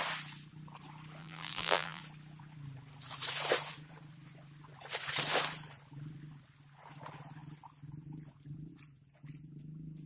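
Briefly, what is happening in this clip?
Bucketfuls of water thrown onto a bank of sand and gravel, washing the sand off the stones.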